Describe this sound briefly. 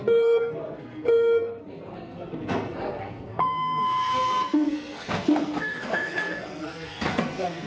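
Race start sequence from a timing system.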